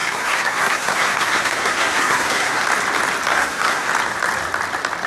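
Audience applauding, dense steady clapping that begins abruptly and dies away near the end.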